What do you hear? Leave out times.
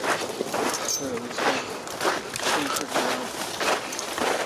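Footsteps of several people walking quickly through snow, a steady run of irregular crunching steps.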